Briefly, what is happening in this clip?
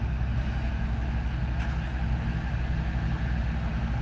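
Long-reach demolition excavator's diesel engine running at a steady drone, with several sharp knocks from the working machine.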